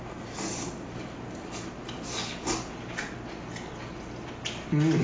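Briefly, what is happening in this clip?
Close-up eating sounds: soft, scattered clicks and small wet mouth noises from chewing and from wooden chopsticks picking food out of takeout containers and a plate.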